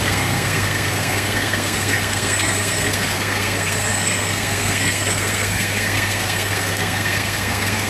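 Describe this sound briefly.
A steady low electrical hum with water running and splashing under it, as from an aquarium tank's water pump circulating the water.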